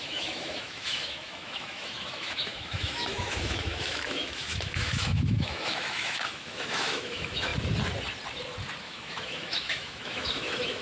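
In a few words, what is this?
bird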